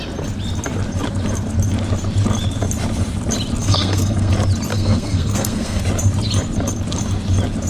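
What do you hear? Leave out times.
Rhythmic footsteps on a paved sidewalk while walking, over a steady low rumble.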